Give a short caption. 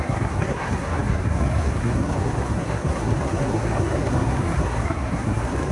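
Motorized bicycle chopper's small engine running under way through its fiber-packed muffler, mixed with heavy wind rush on the microphone. A steady engine note drops out and comes back a few times.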